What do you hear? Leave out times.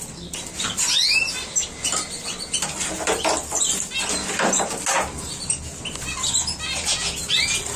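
Caged canaries chirping in short rising and falling whistled notes and brief quick trills.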